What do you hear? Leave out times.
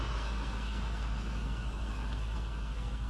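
Small passenger ferry boat under way: its engine running with a steady low hum under the rush of water along the hull and in the wake.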